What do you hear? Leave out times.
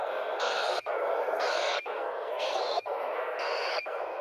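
Weather radiosonde telemetry heard through a handheld scanner's speaker on 405.5 MHz: a steady rasping hiss.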